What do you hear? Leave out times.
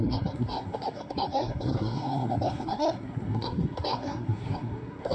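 A seven-month-old baby laughing in a string of high-pitched giggles and squeals.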